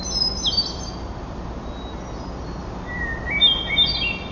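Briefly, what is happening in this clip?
Hermit thrush singing.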